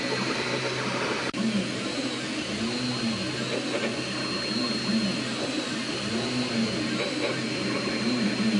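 Anet A8 3D printer printing in PLA: its stepper motors whine in short rising-and-falling pitch sweeps as the print head moves to and fro, over the steady whir of its cooling fans. A single sharp click about a second in.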